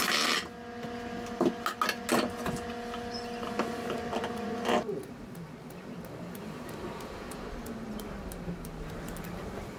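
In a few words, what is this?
workshop tools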